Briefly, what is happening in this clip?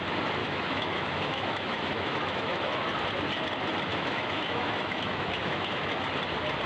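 Heavy rain falling steadily on corrugated roof sheets, with water streaming off the roof edges: a dense, even hiss that does not let up.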